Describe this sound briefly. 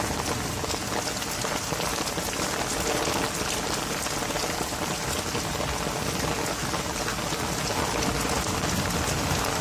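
Heavy rain pouring onto pavement and a wet road, a dense, steady hiss of rain.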